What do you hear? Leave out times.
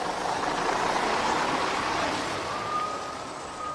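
A large road vehicle going past.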